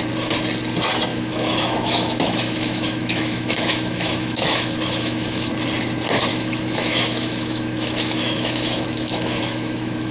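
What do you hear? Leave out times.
A slotted spoon stirring spaghetti, shredded chicken and cream cheese in a hot pot, with sharp knocks of the spoon against the pot now and then. Underneath runs a steady low hum and hiss.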